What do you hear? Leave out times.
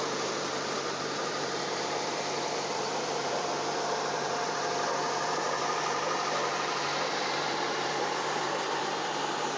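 2014 Kawasaki Z800e's inline-four engine running steadily through its silencer with the dB-killer baffle removed, under a loud steady rushing hiss.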